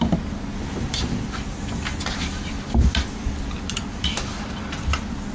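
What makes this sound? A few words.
cat play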